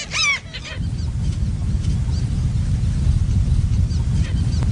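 Black skimmers calling: a quick run of short, repeated honking calls in the first half-second, then only a few faint calls over a steady low rumble that sets in about a second in.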